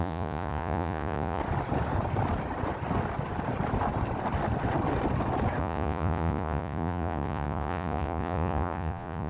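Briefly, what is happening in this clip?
Wind buffeting the microphone over the steady running of a motor scooter's engine and tyre noise while riding on the road.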